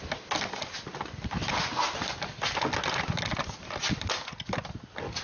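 Footsteps and scuffs on paving, with rustling and knocks from a handheld camera being carried on the move. A sharp click comes about four seconds in.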